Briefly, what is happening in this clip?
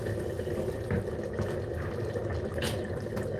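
Whole carton of cooking cream being poured into the frying pan of beef and mushrooms: a steady liquid noise with a few light clicks.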